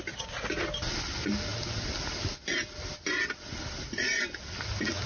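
Sliced onions frying in ghee in a pan, sizzling, while a ladle stirs and scrapes them around in short strokes; the sizzle grows louder about a second in.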